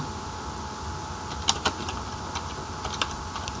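Computer keyboard typing: a handful of scattered key clicks as a short phrase is typed, most of them in the second half, over a faint steady hum.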